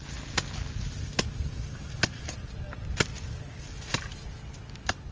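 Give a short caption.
Digging and scraping in dry, crumbly soil by hand.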